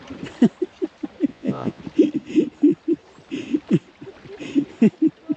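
A person laughing loudly and close by: a long run of short, pitch-bending 'ha' bursts, about three or four a second.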